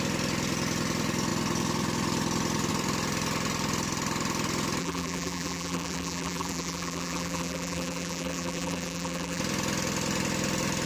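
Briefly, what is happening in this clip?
Small engine driving a water pump, running steadily with a fast, even chugging.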